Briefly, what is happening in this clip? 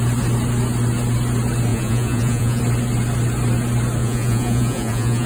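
Aquarium pumps and filtration equipment running: a steady low hum with a fainter higher overtone over a constant hiss.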